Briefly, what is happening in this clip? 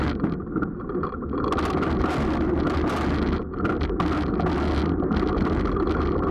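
Roller coaster train running along its steel track.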